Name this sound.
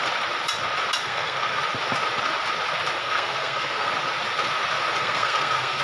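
wrench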